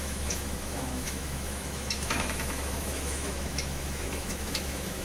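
Ghee and oil heating in a large steel pot, giving off faint, irregular crackles and ticks over a steady low hum.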